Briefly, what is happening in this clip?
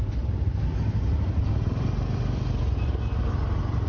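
Motorbike engine running steadily at low speed, a close, continuous low drone.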